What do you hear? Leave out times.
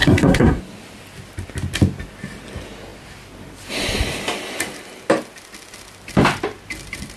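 Paintbrush being stippled, dabbing dry paint.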